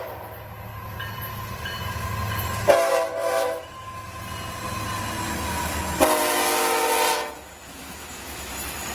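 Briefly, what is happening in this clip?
Lead Florida East Coast ES44C4 diesel locomotive's air horn.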